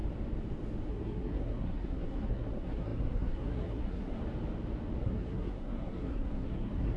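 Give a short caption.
Steady engine and tyre noise inside a moving car's cabin, a constant low rumble.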